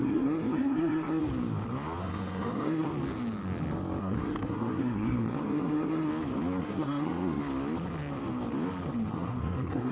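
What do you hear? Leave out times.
Racing ATV (quad) engine revving up and backing off over and over as it is ridden around a motocross track.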